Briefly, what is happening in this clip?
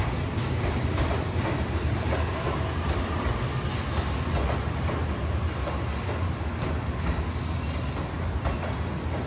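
Green-and-orange-striped JR East commuter electric train moving along a station platform: a steady low rumble of steel wheels on the rails with clickety-clack, and a few brief high wheel squeals.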